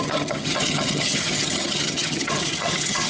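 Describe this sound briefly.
Egg frying and sizzling in a cast iron skillet, with a black spatula scraping and tapping against the pan several times as it breaks up the egg.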